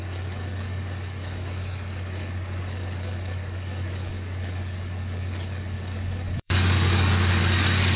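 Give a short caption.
Massey Ferguson 7480 tractor's six-cylinder diesel engine running steadily under load while pulling a front rotary harrow and a potato planter.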